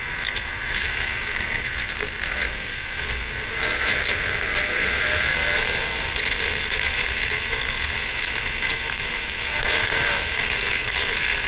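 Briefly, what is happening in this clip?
Triumph Herald 1200 driving.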